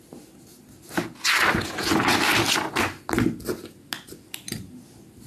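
Paper rustling and crinkling as a sheet of a spiral-bound drawing pad is turned over, in a few bursts over about two seconds, followed by a few light clicks as pens are handled.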